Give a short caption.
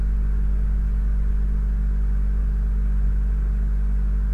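A steady low electrical hum with a faint hiss that does not change. No distinct handling or tool sounds stand out.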